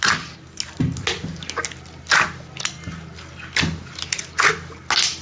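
Glossy slime being squeezed, stretched and poked by hand, giving irregular sharp clicks and pops as small pockets of air burst, roughly one every half second to second.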